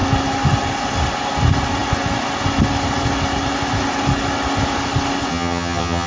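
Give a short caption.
Noctua NF-P12 redux 120 mm PC case fan running steadily at its high speed setting: an even airy whir with a steady hum in it and an uneven low flutter underneath.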